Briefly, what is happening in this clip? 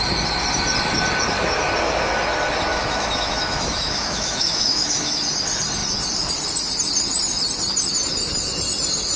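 Nine-car GWR Class 800 bi-mode train pulling into the platform and slowing.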